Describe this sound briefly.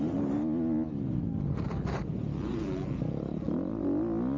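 Onboard sound of an MX2 motocross bike's engine racing round the track, its pitch rising and dropping again and again as the rider opens and shuts the throttle, with a few sharp knocks from the bike.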